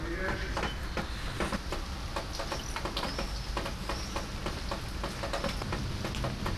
tilburg, cloister garden, rain
international soundmap : social ambiences/ listen to the people in & outdoor topographic field recordings
Tilburg, The Netherlands, 22 June 2009